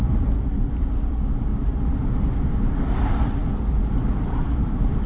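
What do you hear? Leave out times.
Car cruising at steady highway speed: a constant low rumble of tyre, road and wind noise.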